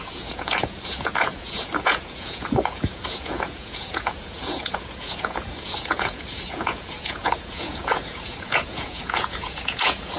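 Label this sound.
dog chewing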